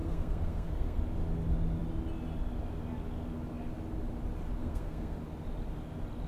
Sound effects > Natural elements and explosions
EXTERIOR HOUSE GARDEN RESIDENTIAL AREA, CARS, CRICKETS, A LOT OF WIND, WIND CHIMES, MUMBERS, STEPS, DOORS
EXTERIOR GARDEN OF HOUSE RESIDENTIAL AREA, CARS, CRICKETS, A LOT OF WIND, WIND CHIMES, MURMURS, STEPS, DOORS. Full version of more than 20 minutes. Write to me for the full version.
HOUSE, GARDEN, town